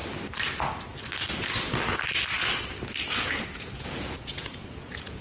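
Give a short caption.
Clear slime full of sequins being pressed, squeezed and stretched by hand, making irregular sticky crackles and clicks that come in bunches.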